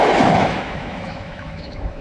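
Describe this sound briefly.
FPV quadcopter in flight: its motors hold a steady tone.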